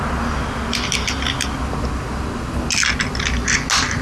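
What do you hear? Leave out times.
Blister pack of tablets being handled and pressed.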